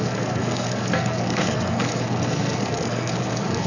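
Scrambled eggs sizzling softly in a small nonstick frying pan as a silicone spatula stirs them, with a few light spatula taps against the pan in the middle.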